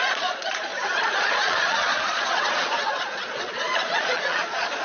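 Studio audience laughing together after a punchline. The laughter swells about a second in and slowly dies down.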